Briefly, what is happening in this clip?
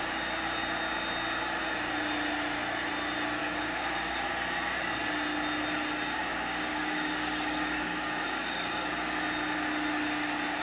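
Portable carpet extractor running steadily as its wand is drawn across a shag polypropylene rug, vacuum motors pulling up hot water. A low hum cuts in and out several times.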